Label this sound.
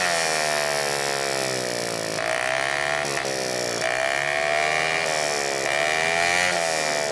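scooter engine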